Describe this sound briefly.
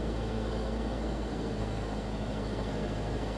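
Piston engine and propeller of a light single-engine aircraft droning steadily, heard from inside the cockpit on final approach.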